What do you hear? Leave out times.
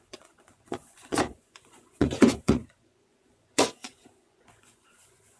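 Cardboard packaging being handled: a black inner box slid out of its printed cardboard sleeve with scraping and rustling, and the boxes set down on a wooden table with a few knocks.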